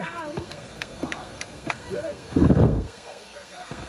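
Voices of people on a busy footpath, with a brief high voice at the start and a few faint clicks, over a steady background hiss. About two and a half seconds in, a short loud rumble stands out as the loudest sound.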